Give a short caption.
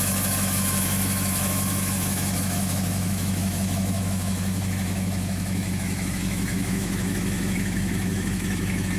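A 302 cubic-inch V8 in a 1974 Ford Ranchero, newly rebuilt with Edelbrock carburettor and new exhaust, idling steadily and loud.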